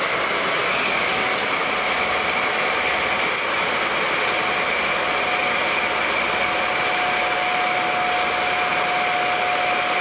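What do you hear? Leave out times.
JR Freight DD51 diesel-hydraulic locomotive's diesel engines running loud and steady as it pulls a freight train away from the station, with a high whine held throughout.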